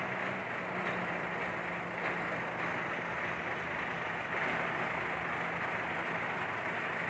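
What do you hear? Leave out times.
Mobile crane's diesel engine running steadily.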